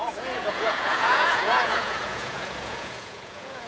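Several voices overlapping in indistinct chatter, swelling about a second in and fading toward the end.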